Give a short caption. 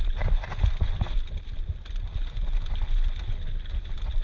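Mountain bike riding down a rough dirt singletrack: a constant low rumble of wind and tyre noise on the camera microphone, with frequent knocks and rattles as the bike bounces over bumps.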